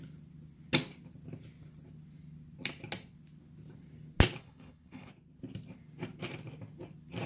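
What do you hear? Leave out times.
Hard plastic clicks and snaps from the chest panel and parts of a Transformers Siege Optimus Prime action figure being handled and pressed shut over a light-up matrix cube.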